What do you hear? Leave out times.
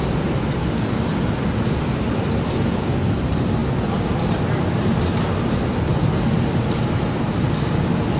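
Automatic paint spraying machine running: a steady mechanical noise with a strong hiss, unchanged throughout.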